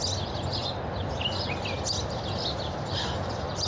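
Many small birds chirping, a quick run of short high calls one after another, over a steady low background rumble.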